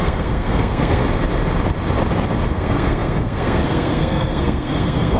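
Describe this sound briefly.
Sport motorcycle engine running at a steady cruise, its note drifting slightly up and down, under a constant rush of wind and road noise.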